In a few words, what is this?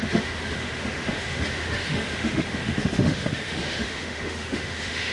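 train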